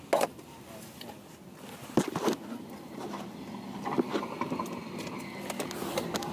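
Two sharp knocks of a phone being handled, about two seconds apart, the second louder, then the low steady hum of a car moving through city traffic.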